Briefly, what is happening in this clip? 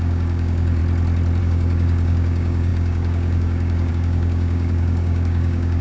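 Heavy diesel engine of earthmoving equipment running steadily at a low, even pitch.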